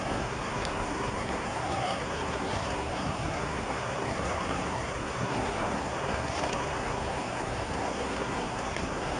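Shallow river water flowing steadily, a constant rushing hiss, with a few short faint clicks.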